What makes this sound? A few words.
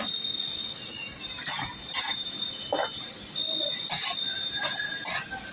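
spatula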